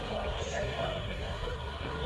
inner yard window, Piazza Cornelia Romana, Trieste, Italy - radio or TV, a race